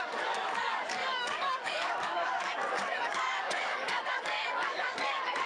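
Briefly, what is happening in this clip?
Large crowd of women shouting together, many high voices overlapping without a break.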